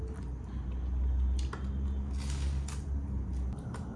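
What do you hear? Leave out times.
A drinking glass set down on a desk.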